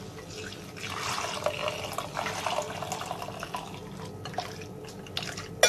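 Whey splashing and trickling as curdled milk is poured from a steel pot into a muslin cloth over a strainer, heaviest for a couple of seconds about a second in, then thinning to a trickle. A sharp metallic clink comes near the end.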